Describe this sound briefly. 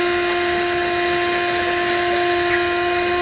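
12-volt wet and dry vacuum cleaner running at a steady pitch, a motor whine over an airy rush of suction.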